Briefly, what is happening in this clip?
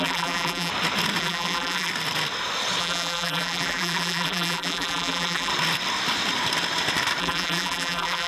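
A model railway camera truck rolling along the track: a steady rattle and rumble of small wheels on the rails, with a thin steady whine.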